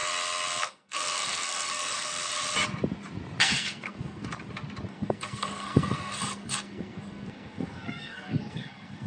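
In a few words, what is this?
impact wrench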